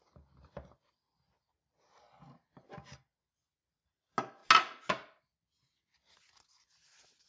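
Handling of a cardboard product box on a wooden table: soft scrapes and taps as the lid is worked loose and lifted off, then a quick cluster of sharp knocks about four and a half seconds in, the loudest sound, as the lid is set down. Faint paper rustling near the end as the instruction booklet is taken out.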